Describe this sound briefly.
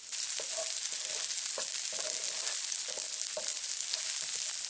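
Garlic, ginger and sliced red chilies sizzling in hot oil in a nonstick frying pan, stirred with a wooden utensil that knocks against the pan now and then.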